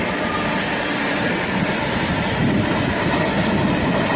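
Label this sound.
freight train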